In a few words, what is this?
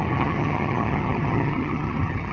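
backhoe loader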